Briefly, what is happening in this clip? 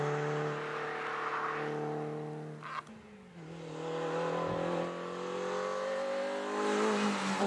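Renault Clio RS's 2.0-litre four-cylinder engine running at high revs as the car is driven hard.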